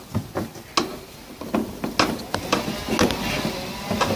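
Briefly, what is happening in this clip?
Screwdriver turning out a screw that holds a tumble dryer's thermistor to its metal bracket: irregular clicks, knocks and metal scraping, with a few longer rubbing scrapes.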